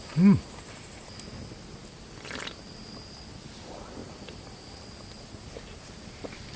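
Insects chirping faintly and steadily in the background. Under them, a short hummed voice sound comes about half a second in, and a brief rustling burst comes near the end.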